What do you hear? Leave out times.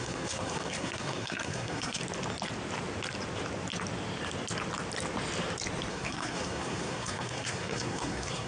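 Small dog licking and chewing peanut butter from a ceramic bowl: irregular, quick wet smacks and clicks of the tongue and jaws.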